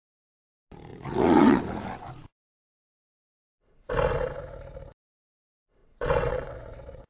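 Tiger roaring three times, each call about a second long with dead silence in between; the last two calls sound alike, with a steady held tone.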